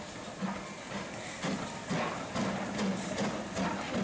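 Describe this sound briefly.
BR Standard Class 4MT tank locomotive 80104 pulling away with its train.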